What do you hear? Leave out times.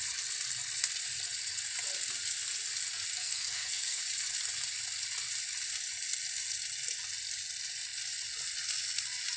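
Mackerel and its sauce sizzling steadily in aluminium foil over a grill fire, a constant high hiss with faint crackles here and there.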